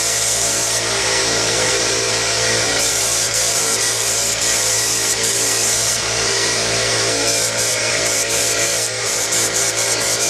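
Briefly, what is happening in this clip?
Air-driven gravity-feed spray gun hissing as it sprays paint, the hiss cutting in and out repeatedly with the trigger. A steady machine hum runs underneath.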